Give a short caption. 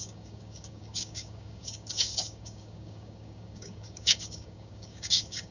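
Knife cutting a thin, charred-edged pizza crust on a paper plate: irregular crunches, clicks and scrapes as the blade saws through and hits the plate, over a steady low hum.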